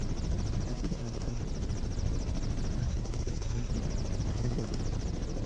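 Helicopter in flight heard from inside the cabin: a steady low rumble with a high, fast-pulsing whine over it.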